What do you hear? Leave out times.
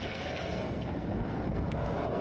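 Classic rally car engines running hard on a gravel stage.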